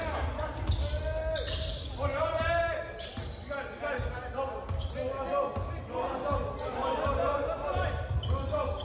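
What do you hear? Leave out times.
Basketball dribbled on a hardwood gym floor during play, a run of repeated thuds, with indistinct shouts and voices of players and spectators echoing through the large gym.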